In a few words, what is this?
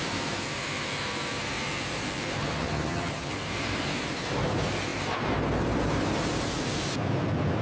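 hiss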